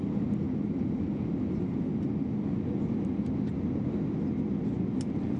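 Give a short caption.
Steady cabin noise inside an Airbus A319 on its approach to land: rushing airflow and the CFM56-5B engines running, with a low, even hum and a few faint ticks.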